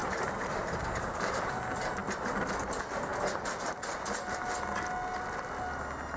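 Battery-electric scissor lift driving across gravel: its hard tyres crunch and crackle over the loose stones throughout, with a faint steady whine from the drive for a second or two near the middle.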